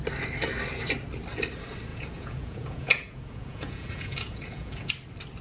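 Close-miked chewing of a mouthful of chili cheese fries, with wet mouth clicks and smacks every second or so. The sharpest come about two and a half and four and a half seconds in.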